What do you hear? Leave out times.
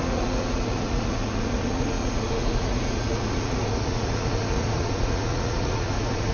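Steady low hum of powered machinery.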